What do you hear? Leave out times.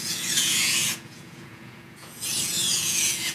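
A knife blade of HAP40 steel is drawn across a water-soaked whetstone in light deburring strokes, ending the sharpening of the edge.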